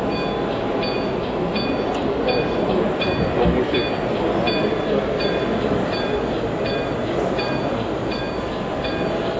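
Steady background noise of a model railway exhibition hall, with a short, high ding repeating evenly about every 0.7 seconds.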